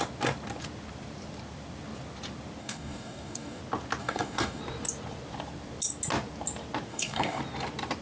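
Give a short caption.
Small Phillips 00 precision screwdriver backing screws out of a laptop's base panel: irregular light clicks and ticks, coming in small clusters with gaps between.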